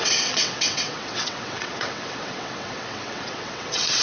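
A few small clicks and rustles of a thin plastic welding-helmet cover lens and papers being handled. Near the end comes a second-long hissing crackle as the protective film is peeled off the clear lens.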